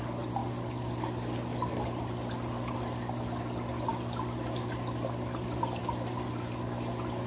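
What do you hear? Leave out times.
Aquarium filtration running: water trickling and bubbling with many small ticks and pops over a steady low hum from the pump.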